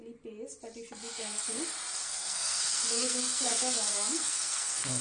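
Kashmiri chili and garlic paste dropped into hot oil in a nonstick pan, sizzling; the sizzle starts about a second in and builds quickly to a loud, steady hiss.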